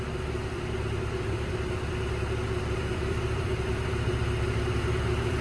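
Steady low mechanical hum with a steady faint tone through it, growing slightly louder.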